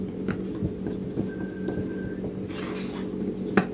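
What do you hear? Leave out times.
Soft, irregular taps, pats and light knocks of hands handling rolled pie pastry and a pie pan on a floured countertop, over a steady low hum.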